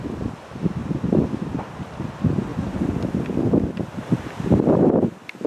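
Wind buffeting the camera microphone in uneven gusts, a rough low rumble that drops away sharply near the end.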